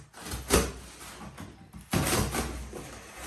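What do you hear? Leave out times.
Cardboard box being opened and unpacked by hand: the flaps scrape and rustle and the packing wrapped around the contents crinkles, in irregular bursts.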